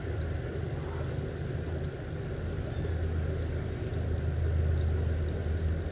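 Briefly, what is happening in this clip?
Steady trickle of running water over a low, steady hum, with a few faint short chirps.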